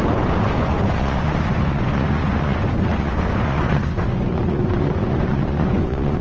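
Heavy wind buffeting on the microphone of an open-top Ferrari 488 Spider at cruising speed, over the steady drone of its twin-turbo V8 through a straight-piped Capristo exhaust with the mufflers and cats deleted.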